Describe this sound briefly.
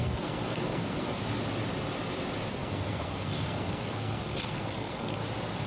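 Lamb rib pieces sizzling steadily on a wire grill over hot charcoal.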